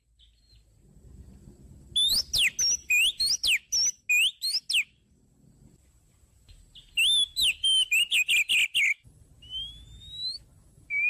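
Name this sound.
magpie-robin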